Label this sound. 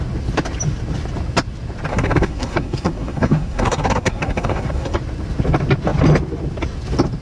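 bearing puller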